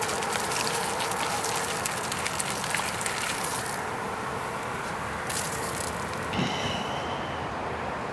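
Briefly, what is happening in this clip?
Coca-Cola poured out of an upturned plastic bottle onto dry leaves and the ground.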